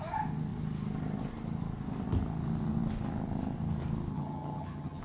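Domestic cat purring close to the microphone: a steady, pulsing low rumble.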